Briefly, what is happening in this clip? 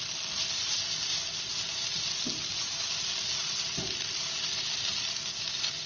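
Rice frying in butter in a hot cast iron skillet, sizzling while a spatula scrapes and taps against the pan.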